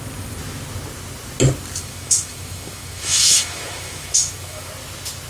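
Metal fork against a ceramic plate and a slice of cheesecake: one sharp clink about one and a half seconds in, followed by a few short, faint, high-pitched sounds and a brief hiss.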